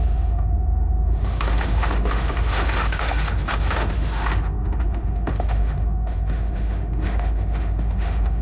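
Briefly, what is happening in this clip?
Steady low rumble of the moving Mk3 sleeper coach heard from inside the cabin.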